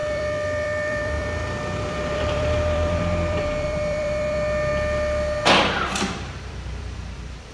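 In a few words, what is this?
hydraulic pump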